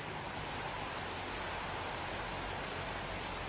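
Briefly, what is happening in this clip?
Steady, high-pitched insect chorus that goes on without a break.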